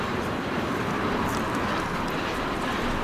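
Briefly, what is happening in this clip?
New York City Subway R62A train approaching slowly on curved track: a steady rumble of wheels on rail, with a few faint clicks.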